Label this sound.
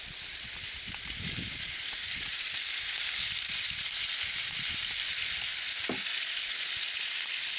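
frying fish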